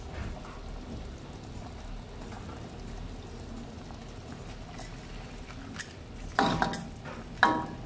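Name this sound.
spatula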